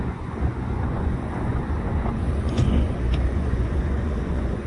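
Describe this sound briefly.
Wind buffeting the microphone over a steady low rumble of outdoor background noise, with a few faint clicks.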